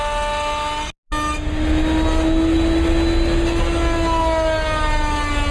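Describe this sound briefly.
Small homemade table saw.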